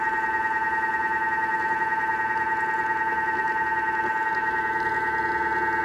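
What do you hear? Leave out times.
Thermomix motor running at speed 4 with its butterfly whisk fitted, whipping cold liquid cream into whipped cream. It makes a loud, steady whine of several fixed tones.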